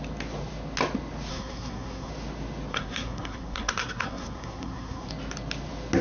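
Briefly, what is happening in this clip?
Handling sounds from a plastic LED lamp base and its USB cable: scattered sharp clicks and taps as the plugs are pushed in and things are set down on the table.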